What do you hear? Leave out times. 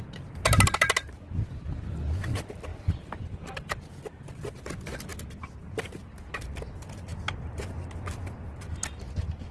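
A mason's steel trowel tapping and clinking against hollow clay bricks and mortar while bedding bricks into a wall.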